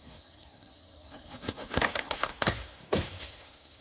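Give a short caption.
A Sheffield folding pruning saw rasps through a dead branch in short strokes.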